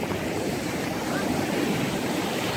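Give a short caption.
Ocean surf breaking and washing up the beach, swelling louder and easing off as each wave comes in, with wind buffeting the microphone.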